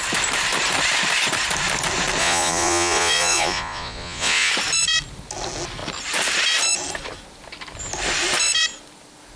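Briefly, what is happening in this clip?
A robot's servo motors whining up and down, with many mechanical clicks, clatter and runs of fast ticks as it moves.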